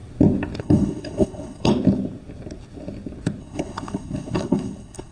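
Small scattered clicks and scrapes of metal padlock parts being worked by hand, as a plug is pushed into the lock body and turned against spring pressure to seat it; the sharpest click comes about one and a half seconds in.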